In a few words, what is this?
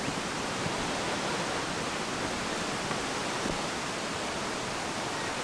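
noise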